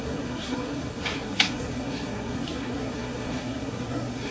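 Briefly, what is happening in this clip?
Steady hum of a kitchen appliance.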